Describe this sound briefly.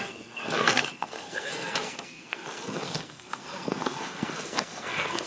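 Axial Wraith RC rock crawler climbing over boulders: the thin whine of its electric motor and gears comes and goes under scattered knocks and scrapes of the tyres and chassis on stone.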